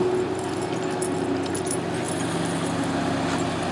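Kubota SSV75 skid steer loader's diesel engine running steadily under load as the loader pushes its bucket into a pile of dirt.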